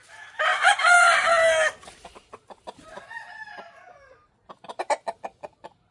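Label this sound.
rooster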